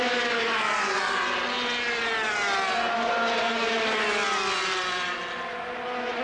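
250cc two-stroke Grand Prix racing motorcycles running at high revs as several go past in turn, each engine note falling in pitch.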